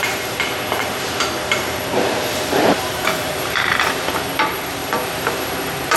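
Irregular light taps and clinks of a wooden spatula against stainless steel skillets as sautéed caruru greens are scraped from one pan into another, with a short scraping sound about two seconds in and a brighter metal clink near four seconds.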